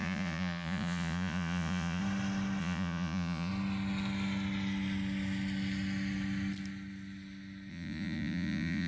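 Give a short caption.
Massey Ferguson 9565 combine harvester running steadily while harvesting canola: a constant machine drone with a strong low hum.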